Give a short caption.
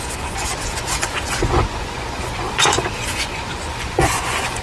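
Handling noise from a partly dismantled Penn Fierce III spinning reel that has seized: light rubbing and scattered sharp clicks and knocks of the reel body and parts in the hands.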